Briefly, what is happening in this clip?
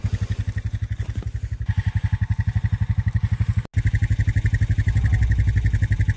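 Four-wheeler (ATV) engine running at a steady, rapid putter, heard close up from the rider's seat.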